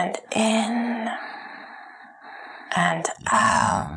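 A woman's soft, breathy voice gives two short, drawn-out breathing cues about three seconds apart, one at the start and one near the end.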